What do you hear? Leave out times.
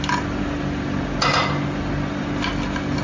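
Fried chicken drumsticks set down onto cooked rice in a stainless steel pot: a few soft, short squishy contacts with faint metallic ticks.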